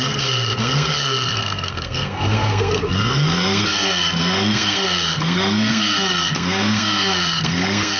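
Car engine free-revved hard through its exhaust, the throttle blipped again and again so the note rises and falls about once every three-quarters of a second.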